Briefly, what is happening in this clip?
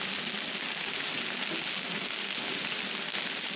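Hash browns frying in butter on a Blackstone flat-top griddle: a steady sizzling hiss with fine crackles.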